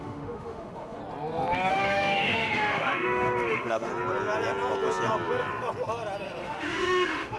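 Cattle mooing: two long moos run almost back to back from about one and a half seconds in, their pitch bending up and down, and a short moo comes near the end.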